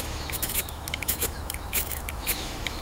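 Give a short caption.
Two flint-and-steel fire starters (ferro rods) scraped with their strikers in quick, uneven strokes, a running patter of short scratchy rasps as sparks are thrown onto the tinder.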